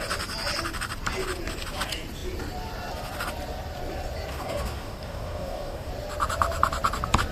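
White coloured pencil scratching faintly on rough, tempera-coated card in quick short strokes, with a brief run of sharper strokes about two-thirds of the way in.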